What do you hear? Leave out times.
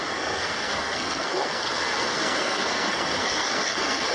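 Rapids on the Little Wolf River: fast water rushing and splashing in a steady wash, with a few faint knocks.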